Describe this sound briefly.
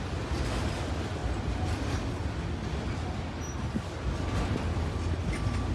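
Autorack freight cars of a passing freight train rolling by: a steady low rumble of steel wheels on the rails.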